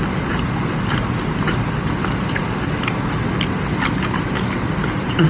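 Chewing crispy fried chicken close to the microphone, with scattered small crunches and mouth clicks over a steady low background noise.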